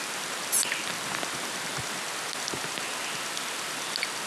112台灣台北市北投區學園路1號國立臺北藝術大學圖書館 - the sound around the pond
under the water (the water drops falling down into the pond)
Taipei City, Taiwan